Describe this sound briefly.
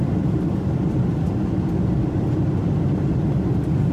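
Steady cabin noise of a Boeing 777-200ER climbing out after takeoff, heard from a window seat over the wing: an even, low rumble of engine and airflow, with a few faint ticks.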